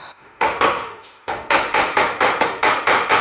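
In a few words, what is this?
mallet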